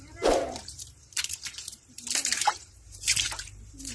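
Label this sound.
mud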